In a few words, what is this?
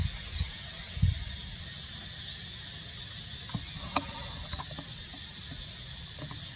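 bird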